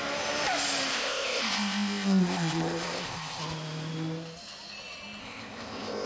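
Lancia Delta Integrale hillclimb car passing at speed under hard acceleration, its engine note falling as it goes by. After a break about four and a half seconds in, the engine is heard again, its pitch rising as the car accelerates up the course.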